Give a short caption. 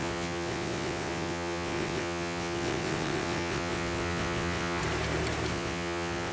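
Steady rain falling, with a low steady hum underneath.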